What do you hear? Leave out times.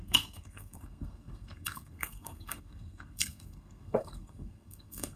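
Close-up chewing and biting of roasted chicken and fried potatoes.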